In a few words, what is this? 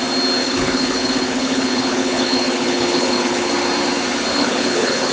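vacuum cleaner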